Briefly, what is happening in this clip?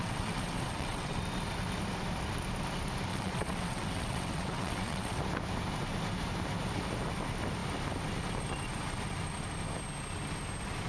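Piper J-3 Cub's engine and propeller running steadily with rushing airflow, heard from inside the cockpit during the approach to a grass-strip landing.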